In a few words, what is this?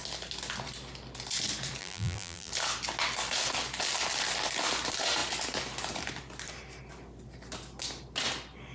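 booster pack wrapper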